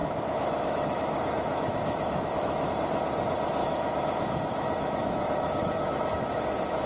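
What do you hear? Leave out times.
A train running.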